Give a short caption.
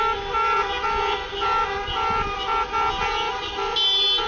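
Many car horns honking at once in a protest honk-in: several held horn tones overlap continuously.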